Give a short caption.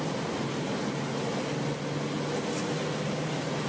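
BMW E36 M3's straight-six engine heard from inside the cabin under hard track driving, its note climbing and dropping repeatedly as the car accelerates, shifts and slows, over steady wind and tyre noise.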